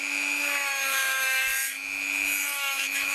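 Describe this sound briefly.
A handheld rotary tool (Dremel) with a bonsai nibbler carving bit whines as it cuts into the live trunk wood of a Japanese maple. Its pitch wavers and dips as the bit bites into the wood.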